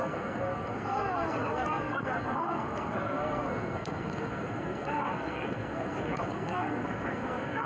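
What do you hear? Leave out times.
A roundnet game.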